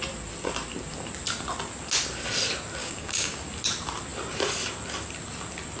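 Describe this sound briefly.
Close-up eating sounds of someone chewing fried chicken and rice.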